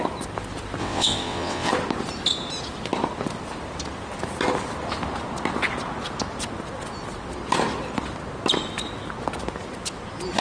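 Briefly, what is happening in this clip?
Tennis ball struck by racquets and bouncing on a hard court during a rally.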